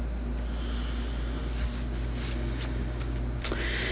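A steady low hum, with a brief rustle and a few sharp clicks in the second half as tarot cards are handled and drawn from the deck.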